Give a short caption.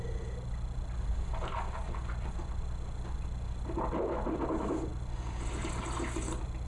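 Mouth sounds of wine tasting: several short sips and slurps of wine.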